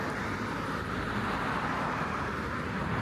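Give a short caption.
Road traffic: a steady wash of passing cars.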